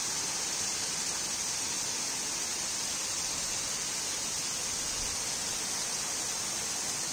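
Heavy rain pouring down onto a wet street, a steady, even hiss.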